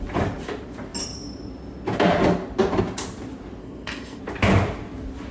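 Kitchen clatter: a handful of short knocks and clinks of cookware and utensils, with two louder knocks a couple of seconds apart, and a brief high thin tone about half a second in.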